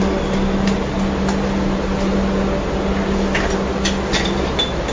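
A steady low hum and room noise, with a few faint, light clicks scattered through it.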